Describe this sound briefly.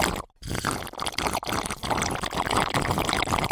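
Water rushing and splashing down a shallow rocky stream cascade. The recording repeats in a loop.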